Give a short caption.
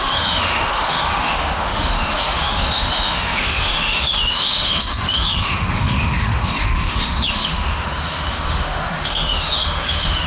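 Birdsong: several small birds singing and chirping at once, faint, over a low rumble.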